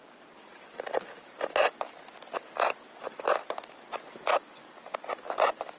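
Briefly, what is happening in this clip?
Embroidery needle punching through fabric stretched taut in a hoop, with thread drawn through after each stitch.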